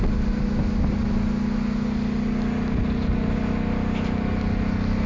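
Ford 6.2 L gas V8 in a 2011 F350 under heavy load, pulling a 15,000 lb trailer up a steep 18% grade. Its engine note is a steady low drone that holds its pitch.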